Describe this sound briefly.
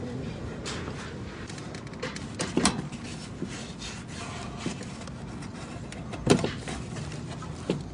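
Handling noise close to the microphone: a work jacket brushing and rubbing against it, with scattered sharp knocks and clicks.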